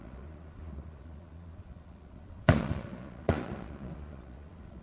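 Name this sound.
fireworks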